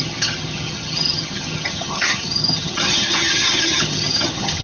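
Metal spoon clinking and scraping as chopped garlic goes from a small bowl into a steel wok, then stirring it in hot oil, with a light sizzle from about three seconds in. Short high insect chirps repeat about once a second.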